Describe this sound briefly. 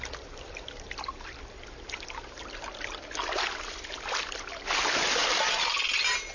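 Water lapping and dripping, with faint scattered drips throughout, as a capuchin monkey swims and climbs out.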